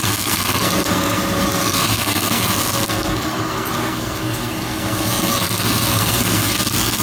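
Bluefish pieces sizzling in butter in a nonstick frying pan, a steady frying hiss that swells and eases slightly.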